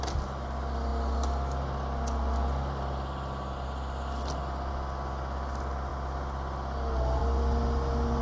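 Excavator's diesel engine running with a steady drone, with scattered cracks and crunches from the building being torn apart. The engine note grows stronger about six and a half seconds in.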